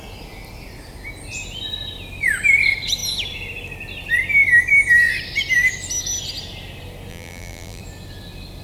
Atlantic Pond, Ballintemple, Cork, Ireland - Dawn Chorus w/ Prominent Blackbird
Recorder placed on a tiny tripod in the grass facing east. Cloudy with very little wind, before dawn. I attempted to catch the reverb from the clearing in the trees. I like how prominent the blackbird ended up to the right of the stereo.